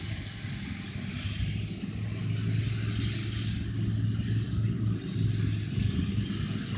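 A motor running steadily, a low hum with a faint hiss over it.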